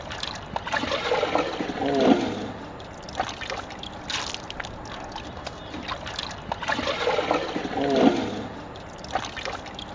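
Asian elephant drinking: it squirts water from its trunk into its mouth, with trickling, gurgling water, twice, about six seconds apart.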